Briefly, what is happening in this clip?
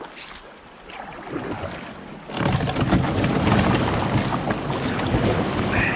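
Open canoe being paddled on a brook.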